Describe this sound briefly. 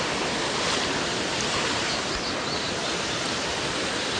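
Steady rush of a fast mountain trout stream running high after days of rain, water pouring over rocks and rapids.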